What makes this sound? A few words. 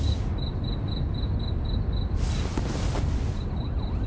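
cricket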